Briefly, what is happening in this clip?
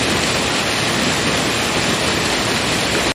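Fast, shallow stream rushing and splashing over rocks.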